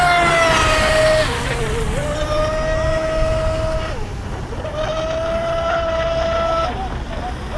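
High-pitched whine of a brushless electric RC speedboat running flat out across the water. The pitch holds steady and dips briefly three times: about one and a half seconds in, halfway through, and near the end.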